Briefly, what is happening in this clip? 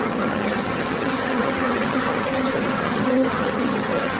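Honey bees humming steadily over an open hive as its frames are inspected.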